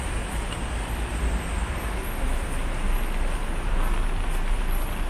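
Steady road traffic on a rain-wet city street: a continuous wash of tyre noise over a low rumble of engines.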